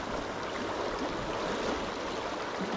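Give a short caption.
River Tweed water flowing and rippling steadily.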